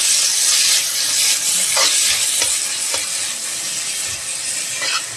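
Onion and tomato masala sizzling in hot oil in an iron kadai while a flat metal spatula stirs it, with a few sharp scrapes of the spatula against the pan. The sizzle eases a little toward the end.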